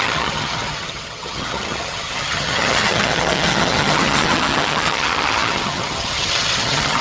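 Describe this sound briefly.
Small sea waves breaking and washing up a pebble beach.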